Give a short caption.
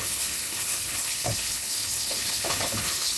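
Pumpkin slices sizzling steadily in hot oil in a frying pan, with a handful of short clicks and scrapes of a metal fork on the pan as the slices are turned over.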